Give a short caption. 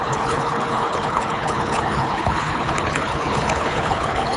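American Flyer S gauge freight cars rolling past on the track: a steady rolling noise of wheels on rail with a few faint clicks.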